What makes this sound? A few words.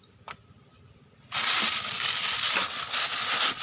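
rustling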